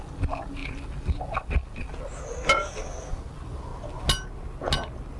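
A spoon clinking against a ceramic bowl a few times, some of the clinks ringing briefly, between close-miked eating noises.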